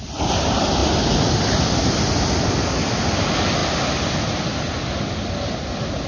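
Ocean surf breaking on the beach: a sudden rush of wave noise about half a second in, which slowly eases off.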